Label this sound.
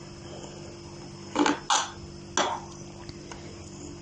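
knife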